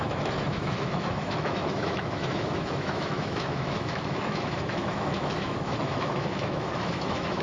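Automatic chicken-feet peeling line running steadily: a constant low machine rumble under an even hiss, with faint scattered ticks.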